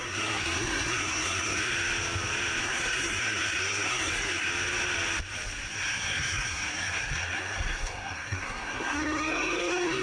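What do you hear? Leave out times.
Tri-hull race boat's engine running hard, heard from on board over a constant rush of wind and water.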